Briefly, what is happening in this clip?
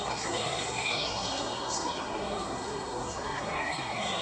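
Many small birds singing and chirping over a steady hiss of outdoor background noise.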